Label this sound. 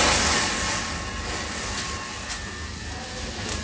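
burning matches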